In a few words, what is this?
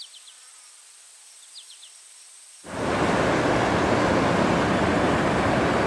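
river rapids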